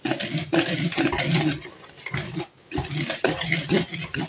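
Wire whisk stirring dry gram flour in a plastic bowl: irregular scraping and rustling strokes, with a short lull about two seconds in.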